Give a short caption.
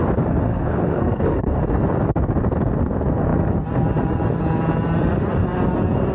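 Two-stroke racing kart engine running hard.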